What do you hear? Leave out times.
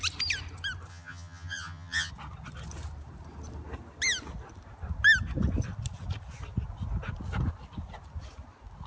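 A dog playing on grass with rustling and scuffing.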